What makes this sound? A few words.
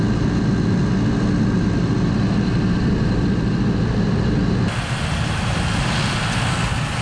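tractor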